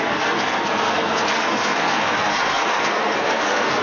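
Steady, loud rushing noise of a passenger ferry underway, heard on its open deck: the boat's running noise and the water, with no distinct events.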